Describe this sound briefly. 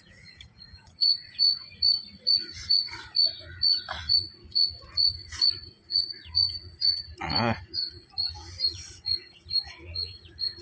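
A small animal chirping.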